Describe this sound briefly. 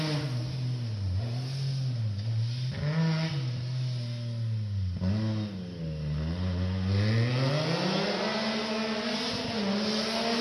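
Yamaha YXZ1000R side-by-side's three-cylinder engine through a Two Brothers aftermarket exhaust, driven hard, its pitch repeatedly climbing and dropping as it revs and lets off.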